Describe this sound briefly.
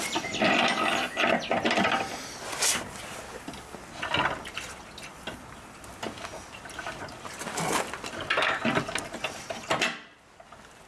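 Steel parts of a hitch-mounted motorcycle carrier clinking and scraping as a metal rod is worked through a hole in the carrier's plate, in irregular sharp clanks with short rattles.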